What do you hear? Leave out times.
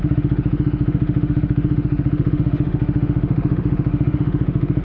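Husqvarna Svartpilen 401's single-cylinder engine idling steadily through an aftermarket SC Project exhaust while the bike waits in traffic.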